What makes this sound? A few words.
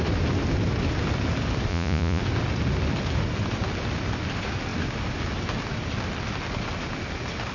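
thunderstorm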